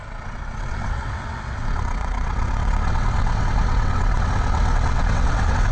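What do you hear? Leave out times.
Valtra tractor's diesel engine working steadily under load while pulling a subsoiler.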